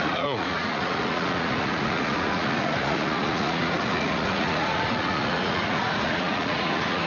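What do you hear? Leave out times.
Loud, steady din of a game arcade, with the sounds of many machines and people's voices blending into one unbroken wash.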